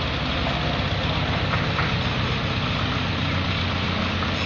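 Large engine running steadily at low speed, a constant low rumble with no change in pitch.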